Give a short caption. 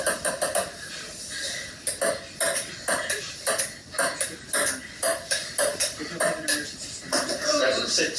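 Table tennis rally on a wooden kitchen table: the ball ticks back and forth between paddle and table in quick runs of sharp clicks. There are a couple of short breaks in the play.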